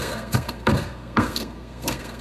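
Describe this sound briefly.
Kitchen knife chopping fresh spinach on a wooden cutting board.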